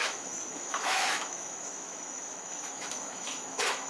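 Rustling and knocking of a compound bow being picked up and handled, with a brief hiss about a second in and a sharp knock near the end. A steady high-pitched tone runs underneath throughout.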